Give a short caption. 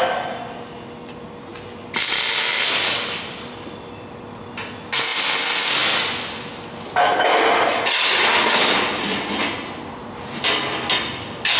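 Steel vent plates and parts clanking and knocking against a steel welding table as they are handled, each knock ringing and dying away, at irregular intervals.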